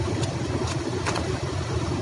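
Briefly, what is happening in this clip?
A fish flopping on concrete paving.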